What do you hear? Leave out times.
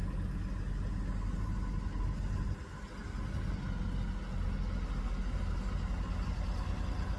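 Heavy diesel machinery engine running steadily.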